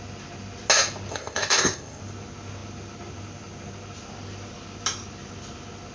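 Metal pressure cooker lid clanking against the pot and counter as it is lifted off and set down, with a few sharp clanks about a half to one and a half seconds in. Later a single light tick of a spoon against the pot as the rice is stirred.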